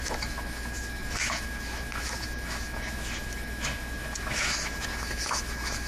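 Pages of a large book being turned by hand: several short papery swishes and rustles, the loudest about five and a half seconds in, over a faint steady high tone.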